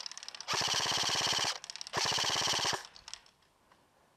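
Airsoft rifle firing on full auto in rapid, evenly spaced shots: the end of one burst, then two bursts of about a second each, followed by a few faint clicks.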